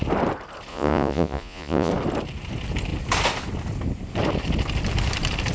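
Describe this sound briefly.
A mountain bike descending a dirt downhill trail at speed: wind rushing over the camera microphone, tyre noise and chain and frame rattle.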